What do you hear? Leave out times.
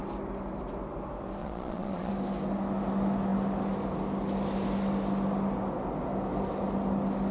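Steady low drone of a large container ship's engines passing offshore.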